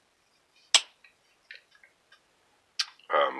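Case Slimline Trapper single-blade slipjoint pocketknife blade snapping into place with one sharp click about half a second in. Fainter small clicks of the knife being handled come before and after it.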